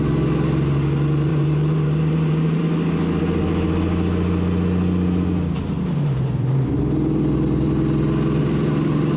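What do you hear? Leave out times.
Semi-truck diesel engine pulling a loaded flatbed trailer, accelerating through the gears.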